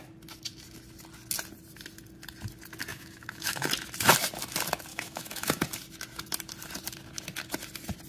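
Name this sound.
foil wrapper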